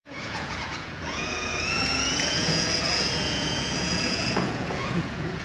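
Electric drive motors and gearbox of a battery-powered children's ride-on Mahindra Thar whining as the toy car drives, the high whine rising a little soon after it sets off and stopping near the end, with people's voices in the background.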